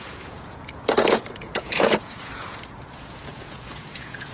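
Dry grass and fallen leaves rustling as they are handled, with two short, louder rustles about a second and a half and one and a half seconds in.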